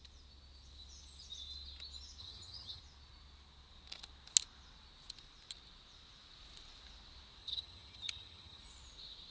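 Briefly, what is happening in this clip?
Garden songbirds chirping and singing faintly over a low outdoor rumble.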